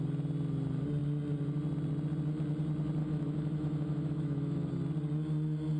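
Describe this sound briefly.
Multicopter's brushless motors and propellers heard from a camera mounted on the craft.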